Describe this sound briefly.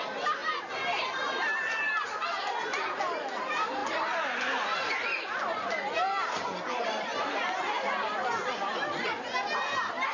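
A crowd of children chattering and shouting at once during a running game, many voices overlapping without a break.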